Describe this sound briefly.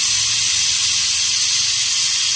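Compressed air at about 110 psi hissing steadily through a Four Uncles pneumatic vacuum brake bleeder with its lever held down, its venturi pulling a vacuum that sucks brake fluid out of the master cylinder reservoir.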